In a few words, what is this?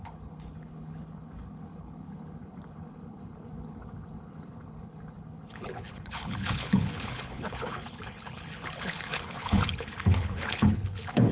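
fish splash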